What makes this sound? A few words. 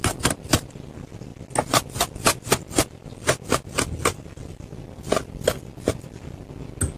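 kinetic sand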